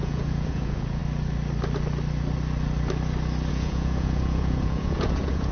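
Motorcycle engine running steadily while riding, a low hum that slowly grows louder, with a few sharp clicks about one and a half, two and a half and four and a half seconds in.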